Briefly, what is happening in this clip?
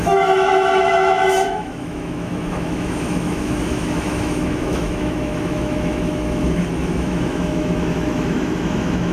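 ATR 220 diesel multiple unit under way, heard from the driver's cab as a steady engine drone with running noise.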